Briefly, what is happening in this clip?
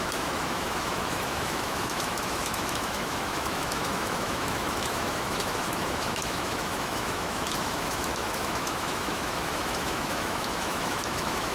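Steady rain falling, an even hiss with scattered sharp drop clicks throughout.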